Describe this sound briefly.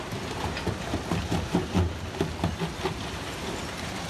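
Stone crushing plant running: the crusher and conveyors make a loud, steady mechanical din, dense with the knocking and clatter of rock.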